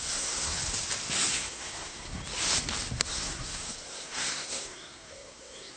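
Wind buffeting the microphone with a low rumble and a few brief gusts, and a single sharp click about three seconds in. Birds chirp and call as the wind drops near the end.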